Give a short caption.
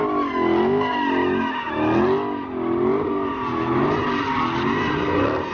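A car doing donuts: rear tyres squealing continuously as they spin on the pavement.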